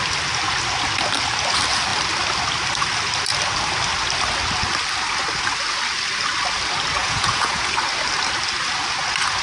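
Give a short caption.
Small forest stream babbling steadily over rocks.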